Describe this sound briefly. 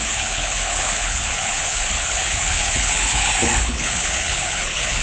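Toy RC combat aircraft running: a steady high hiss with a wavering hum beneath it, broken by scattered short clicks.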